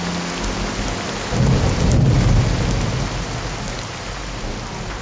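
Steady rain with a roll of thunder that swells about one and a half seconds in and rumbles away over the next few seconds.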